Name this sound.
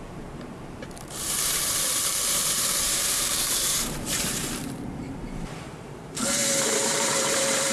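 pouring salt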